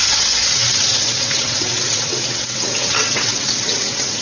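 Cut onion sizzling in hot oil with whole spices in a kadhai. The loud frying hiss is strongest as the onion goes in and eases slightly as it settles into a steady fry.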